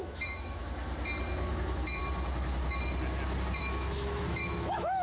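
Metrolink F59PH diesel locomotive departing: its engine throbbing low and steady while its bell rings in repeated strokes about three times a second.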